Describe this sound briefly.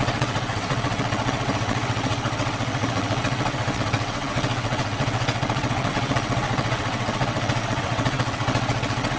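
Large 42-inch band sawmill ripping a teak log on its carriage: a steady machine hum with the blade's noise through the wood.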